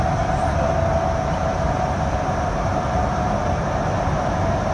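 Steady road noise of a car travelling at about 80 km/h through a long road tunnel, heard inside the cabin: a low rumble of tyres and engine with a steady hum on top.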